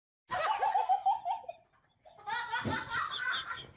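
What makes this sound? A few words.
laughter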